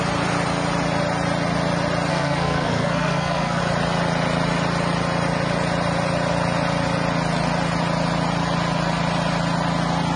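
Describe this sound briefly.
Small engine driving a floating fish-feed pellet extruder, running steadily at an even speed with a strong low hum.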